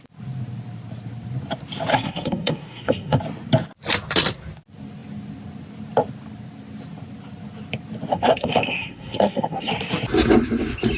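Small handling noises, scattered quiet rustles, taps and a few sharper clicks, as adhesive grip tape is peeled from its backing and pressed onto the sides of a plastic honeycomb-shell gaming mouse.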